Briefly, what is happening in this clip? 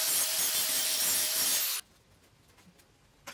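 Wen handheld portable bandsaw running and cutting rectangular steel tubing, with a steady whine, in three runs.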